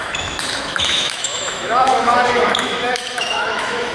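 Table tennis balls clicking on tables and bats, many scattered irregular hits, each with a short high ping.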